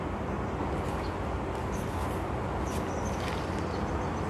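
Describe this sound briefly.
Steady background noise with a few faint high chirps, and light scrapes of a cardboard tea box being turned over in the hands.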